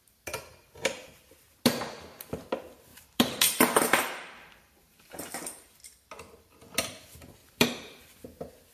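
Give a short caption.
Irregular metallic clinks, clicks and knocks of tools and parts being handled on a Peugeot Vivacity 3 scooter's bare engine crankcase.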